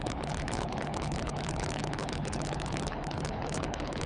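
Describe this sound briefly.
Loud, steady wind rush buffeting the camera microphone during a parachute descent under canopy, with rapid crackling from the gusts hitting the mic.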